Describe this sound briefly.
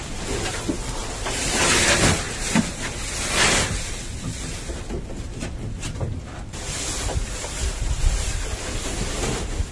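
Dry hay rustling and crackling as it is handled and pushed into wooden rabbit hutches.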